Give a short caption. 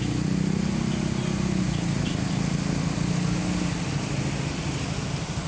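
Motor scooters and a car driving through a flooded street: their engines run while water splashes and washes around the wheels, a steady mix of engine noise and rushing water.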